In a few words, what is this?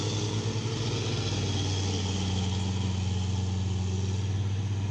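diesel engine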